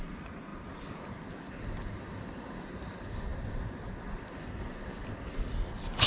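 A spinning reel and rod handled close to the microphone during a retrieve, quiet for most of it. Near the end comes a sudden run of rattling, clicking handling noise as a fish strikes and the hook is set, followed by a short exclamation.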